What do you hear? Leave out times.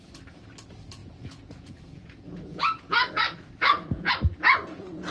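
Cocker Spaniel puppies yipping.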